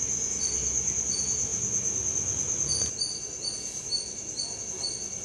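Insects, likely crickets, trilling steadily at a high pitch, with shorter chirps repeating about twice a second. A low rumble underneath cuts off about three seconds in.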